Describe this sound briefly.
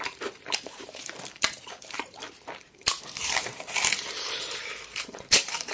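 Close-miked chewing of crispy fried chicken: a dense run of sharp, irregular crunches as the fried batter breaks between the teeth.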